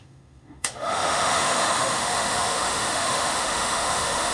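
Hand-held hair dryer switched on with a click about a second in, then blowing steadily.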